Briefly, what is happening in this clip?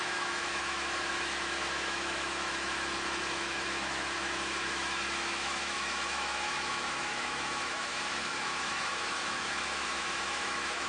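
Pontoon boat's motor running at a steady cruising speed, its drone holding one unchanging pitch.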